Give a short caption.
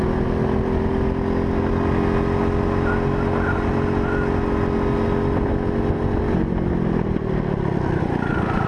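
Briggs & Stratton LO206 four-stroke single-cylinder kart engine at racing speed.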